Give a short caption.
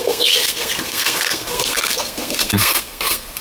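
A knife scraping and cutting the peel off raw cassava roots, in short rasping strokes.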